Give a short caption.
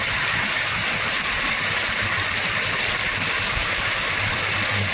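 Diced chicken sizzling and bubbling in its own juices in a wok, a steady hiss with a few light taps of a wooden spatula.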